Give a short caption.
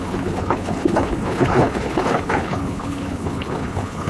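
Heavy dump trucks' diesel engines running while loads of stone slide out of their tipped beds, rocks clattering and crashing onto the pile throughout.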